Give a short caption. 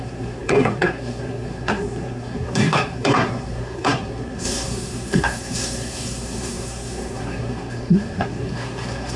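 Tools and objects knocked and set down on a wooden worktable while clay is handled: a string of sharp clacks and knocks.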